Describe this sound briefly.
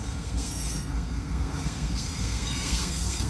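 Freight train of autorack cars rolling past: a steady low rumble of steel wheels on rail, with high-pitched wheel squeals that come and go over it.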